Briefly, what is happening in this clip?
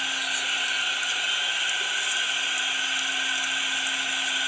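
Large home basketball crowd cheering without a break after a three-pointer, a steady wall of noise heard through a TV speaker.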